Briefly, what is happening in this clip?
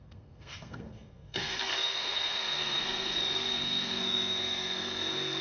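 Power drill drilling into a car's sheet-metal firewall.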